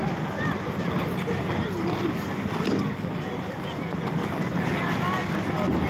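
Crowded outdoor ice rink: skaters' voices chattering over a steady rushing noise, with one sharp knock about two and a half seconds in.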